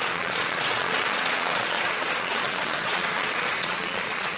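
Applause from members of parliament, many hands clapping together steadily, easing off slightly near the end.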